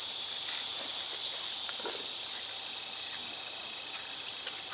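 Chorus of insects in a steady, high-pitched shrill drone.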